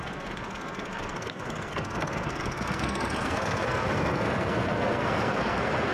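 Gauge 1 model train running along the garden track, getting louder over the last few seconds as it draws near. There is a sharp click about a second in, and a couple of lighter ones just after.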